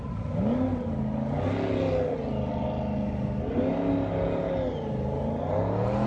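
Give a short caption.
Jet boat engine revving up and down over and over as the boat spins and throws its jet spray.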